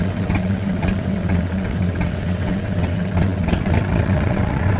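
Rice combine harvester's engine running steadily while it cuts and threshes, with a few faint clicks in the middle.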